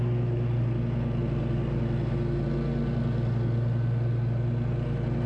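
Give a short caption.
Scag V-Ride II stand-on mower's engine running steadily, close up, as the mower cuts grass.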